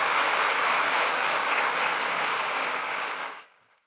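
Audience applauding, fading out quickly about three seconds in.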